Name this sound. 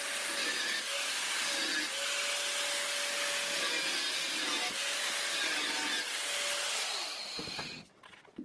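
angle grinder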